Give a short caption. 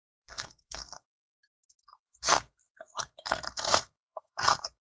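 Foil wrapper of a trading-card pack crinkling and tearing as it is opened by hand.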